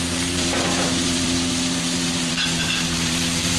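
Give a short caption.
Beef patties sizzling on a hot Blackstone flat-top griddle, with four or five sharp metal clinks of the cast iron press and spatula against the steel top.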